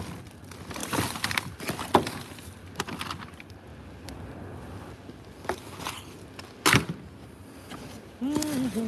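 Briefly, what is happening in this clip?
Plastic garbage bags rustling and crinkling as gloved hands rummage through a trash bin, with a few sharp knocks as items are shifted.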